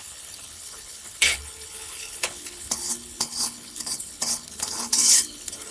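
Onions and green chillies sizzling in hot oil in an iron kadai, with a steel spatula scraping and tapping against the pan every second or so as they are stirred.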